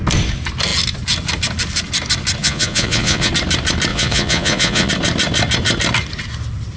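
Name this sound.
ratchet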